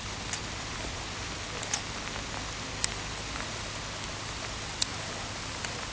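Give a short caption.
Steady hiss of rain falling, with a few sharp ticks of single drops scattered through it.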